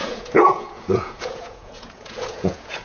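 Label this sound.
dog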